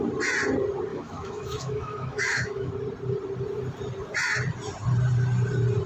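A crow cawing three times, about two seconds apart, each caw short and harsh.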